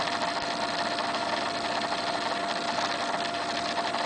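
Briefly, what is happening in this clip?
A small motor running steadily: an even hum and hiss with a constant whine that does not change.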